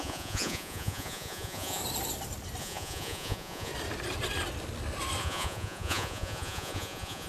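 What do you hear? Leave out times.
Electric motors and gearboxes of RC scale crawler trucks whining, the pitch rising and falling with the throttle as they climb over sand.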